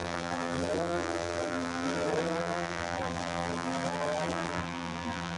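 A supercharged Jeep Grand Cherokee Trackhawk V8 and a Porsche 911 at full throttle down a drag strip, engine pitch climbing and dropping back at each upshift. The engines grow quieter about four and a half seconds in as the cars pull away.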